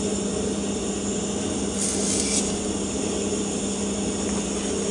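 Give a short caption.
Sesame-crusted tuna steak sizzling in a cast-iron skillet over a butane camp-stove burner.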